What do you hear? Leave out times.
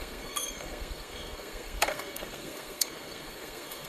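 Ferro rod scraped with a knife over cotton tinder in a metal folding wood stove: a few short, sharp scrapes.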